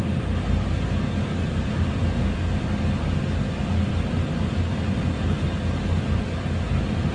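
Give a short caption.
Shop furnace running: a steady low drone with a faint steady hum above it.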